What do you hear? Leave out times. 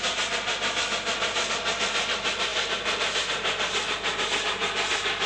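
Cumbres & Toltec No. 487, a three-foot-gauge K-36 Mikado steam locomotive, working upgrade with a loud, steady rush of exhaust and running noise.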